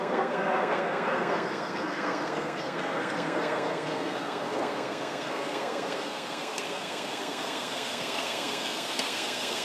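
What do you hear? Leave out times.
LMS Royal Scot class 4-6-0 steam locomotive 46100 and its coaches rolling into a station to stop.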